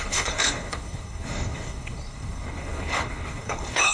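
Steel wrenches clinking together as they are handled. A few light clinks come about half a second in, then a sharper metallic clink with a short ring near the end.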